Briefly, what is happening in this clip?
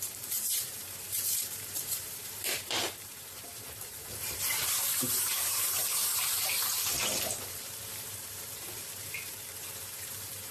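Tomato sauce spluttering in a pan over low heat, with irregular sharp pops and crackles.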